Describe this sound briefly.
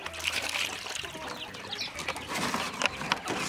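Water and small fish being tipped out of plastic-bottle fish traps into a metal basin of water, splashing and trickling.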